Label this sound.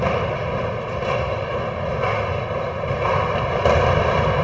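demolition explosion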